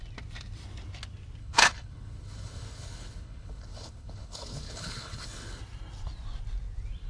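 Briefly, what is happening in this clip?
Small scrapes, rustles and clicks of hands handling fasteners and the battery cable under a car, over a low rumble.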